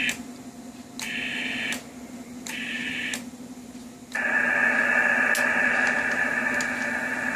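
HF transceiver's receiver hiss from its speaker, cutting out and back in several times with sharp clicks as the radio is switched from the 12-metre to the 10-metre band, then running steadily.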